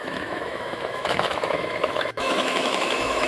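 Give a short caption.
Moulinex electric hand mixer beating butter in a plastic bowl.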